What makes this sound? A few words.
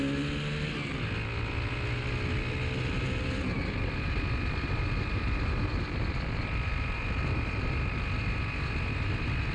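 dirt bike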